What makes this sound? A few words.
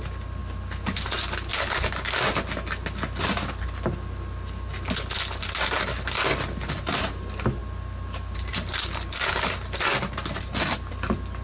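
plastic wrapper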